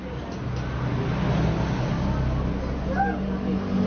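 A low, steady motor rumble with a hum in it that builds after the first second and fades just before the end, like a vehicle running close by.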